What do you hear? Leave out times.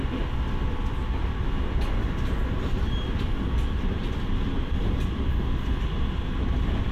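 JR East E501 series electric train running on the line, heard from inside motor car MoHa E501-2: a steady low rumble of wheels on rail with a steady whine over it.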